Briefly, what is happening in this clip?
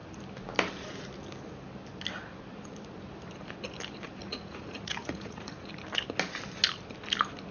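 Close-miked eating of curd-topped raj kachori with sev: wet chewing and biting, broken by scattered sharp crunches and clicks.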